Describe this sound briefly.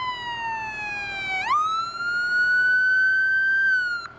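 Fire engine siren wailing.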